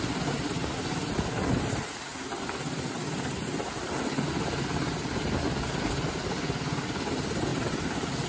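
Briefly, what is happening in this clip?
Coast Guard MH-60T Jayhawk helicopter hovering overhead during a hoist.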